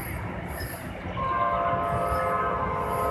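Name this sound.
train horn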